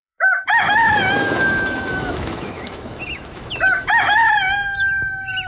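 Rooster crowing twice, each crow a short rising start and then a long held note.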